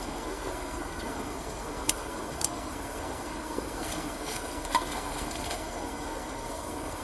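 Steady low noise of a steaming pot of broth on a gas camp stove. A few light, sharp clicks come from the metal spice jar as spice is shaken from it into the pot.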